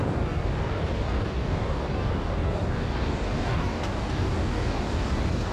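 Steady rushing of a waterfall, an even wash of water noise with no breaks.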